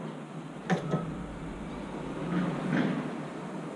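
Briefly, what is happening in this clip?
Crow drinking from a plastic water container on a metal railing.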